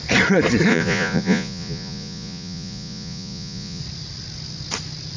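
A golf wedge strikes the ball on a short chip shot, one sharp click near the end, over a steady high drone of insects. A brief spoken remark comes in the first second or so.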